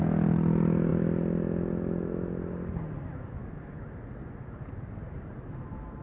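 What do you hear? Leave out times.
Motor scooter running at road speed, its engine hum mixed with wind noise on the handlebar-mounted microphone.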